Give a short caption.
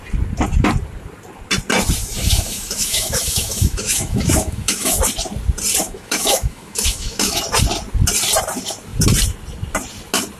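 A metal spatula scraping and clinking irregularly against a kadai as frying tomatoes, garlic and spices are stirred.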